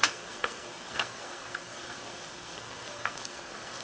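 A few faint clicks and taps from hands working with ribbon and glue on a crafting table, the first and loudest about a quarter-second in, over low room tone.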